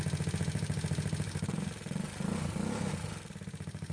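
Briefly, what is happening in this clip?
Big-bore GY6 scooter's four-stroke single-cylinder engine idling cold on its auto choke.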